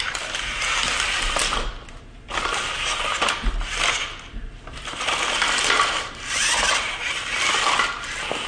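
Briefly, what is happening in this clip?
Foil-wrapped mini candy bars crinkling and clattering as plastic toy construction vehicles are pushed through them by hand, with many small plastic clicks and knocks.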